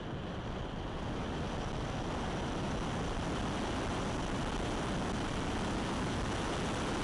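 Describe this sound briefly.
Loud, steady wind rush from the airflow over the onboard camera's microphone on a radio-controlled plane diving, its airspeed building from about 20 to 45 mph.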